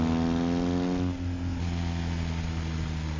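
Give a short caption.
Motorcycle engine accelerating.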